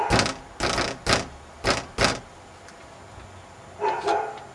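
Knuckles knocking on a wooden door five times: three knocks, a short pause, then two more.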